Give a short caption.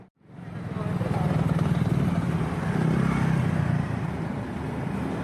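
Street traffic: motor vehicle engines running and passing.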